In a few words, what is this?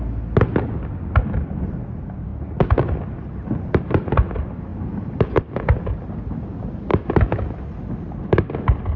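fireworks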